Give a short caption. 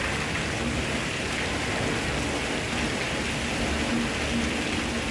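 Heavy monsoon rain falling steadily on roofs and paving, a continuous hiss with scattered sharp drop taps.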